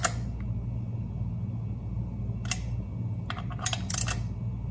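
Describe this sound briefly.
Hand-tool work on a portable generator's alternator: scattered small clicks as a nylon zip tie is pulled and snipped with cutters and the plastic end cover is fitted.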